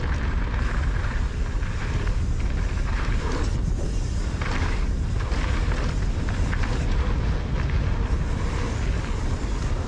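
Wind rushing over the microphone of a camera on a mountain bike riding fast down a dirt trail, with a steady low rumble from the tyres and repeated knocks and rattles as the bike goes over bumps.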